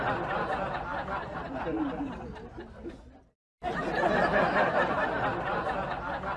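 A crowd laughing and chattering, many voices at once. It cuts off suddenly about three seconds in and starts again half a second later.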